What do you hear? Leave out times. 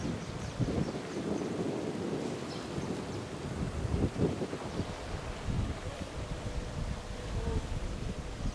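Wind buffeting an outdoor microphone in uneven gusts.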